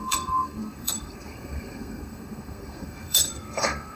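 A paintbrush clinking against the rim of a glass ink jar: three light, ringing clinks, the loudest about three seconds in, then a brief soft scrape.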